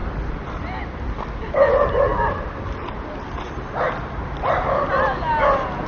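Children's voices calling out in two short excited bursts, one about one and a half seconds in and a longer one near the end, with pitch sliding up and down.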